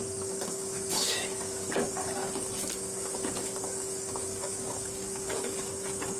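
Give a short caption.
Metal clacks and a short scrape as the long rods of a folding aluminium camp kitchen table are handled and fitted into its frame: a few sharp knocks.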